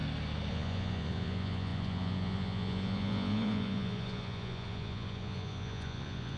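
Jeep Wrangler YJ's 2.5-litre petrol four-cylinder engine running at low revs as the truck crawls slowly downhill, its note rising briefly about three and a half seconds in, then settling steady.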